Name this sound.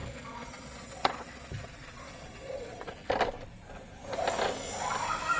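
toy bus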